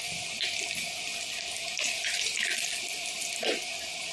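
Gulab jamun dumplings deep-frying in hot oil in a kadai: a steady sizzle. A slotted metal spoon knocks and scrapes against the pan several times as it turns them, the sharpest strokes right at the start and about half a second in.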